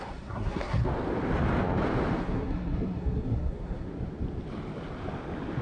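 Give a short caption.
Small surf breaking and washing up a sandy beach, swelling louder a few times, with wind buffeting the microphone.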